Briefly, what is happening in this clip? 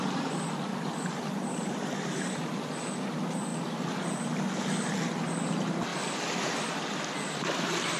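Small waves lapping on a sandy lakeshore.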